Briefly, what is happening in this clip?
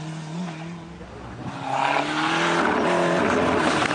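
Ford Sierra Cosworth Group A rally car's turbocharged 2.0-litre YB four-cylinder engine at racing revs.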